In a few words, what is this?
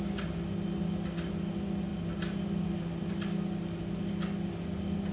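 clock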